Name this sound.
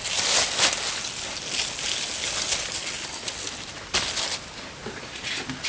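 plastic bag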